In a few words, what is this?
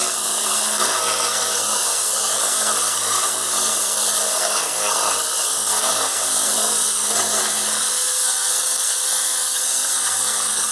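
electric drill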